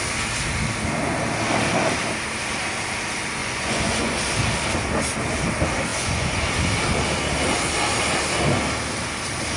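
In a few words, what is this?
pressure washer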